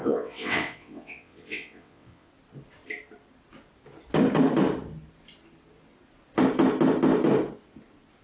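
A carton of cream being emptied into a stainless steel stand-mixer bowl. Short handling sounds come first, then two bursts of quick knocks, one about halfway through and one near the end, as the carton is worked over the bowl.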